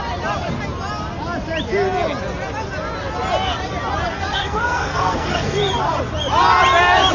Centro Histórico, Mexico, District fédéral, Mexique - Confrontation between the crowd and the police in Mexico City after a mass eviction of the teachers
Confrontation with the police in Mexico City this 13th of september, after a mass eviction of the teachers who where in the Zocalo (main place of Mexico City).
Sound recorded in front of the 'BELLAS ARTES' monument.
Recorded by a binaural setup: 2 x SANKEN COS11D and an andy recorder Olympus.
Federal District, Mexico, 13 September 2013